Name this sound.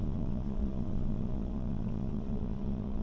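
engine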